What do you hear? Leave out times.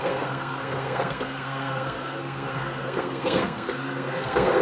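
Handheld immersion blender running in a crock pot of cooked apples, puréeing them into apple butter.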